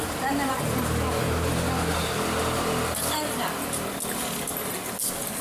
HaTsalvanim St, Acre, Israel - Street, Acre